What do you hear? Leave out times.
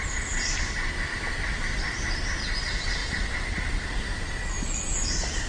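Outdoor ambience: a steady insect drone with a bird giving three short, high, falling calls, and an occasional single faint click.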